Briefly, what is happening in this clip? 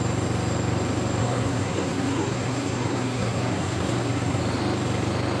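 Electric angle grinder cutting through steel rod, a continuous grinding whine whose tone shifts as the disc bites and eases, fuller and heavier in the later part.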